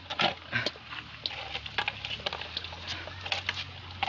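Live fish being picked by hand out of a woven bamboo fish basket over a bucket: scattered irregular clicks, rustles and wet slaps of the basket and the flapping fish.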